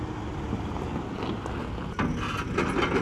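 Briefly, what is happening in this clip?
Farm tractor engines running as tractors drive off a ferry's steel loading ramp.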